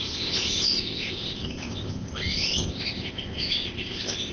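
Caged European goldfinches chirping, several quick rising calls over a soft, steady high twitter.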